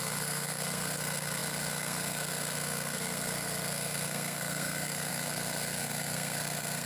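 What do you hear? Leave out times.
Briggs & Stratton 10 horsepower generator engine running steadily.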